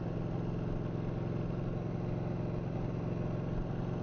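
Ducati 1299 Panigale's 1285 cc Superquadro L-twin engine cruising at a steady speed, its exhaust note holding an even pitch and level.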